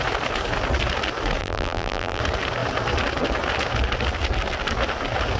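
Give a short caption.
Steady wind buffeting the microphone on a motorcycle riding at speed, with a deep rumble of wind and road noise.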